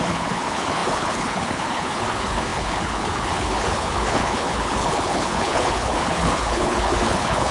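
Loud, steady rush of wind and road noise from a moving vehicle, with low wind buffets on the microphone in the middle.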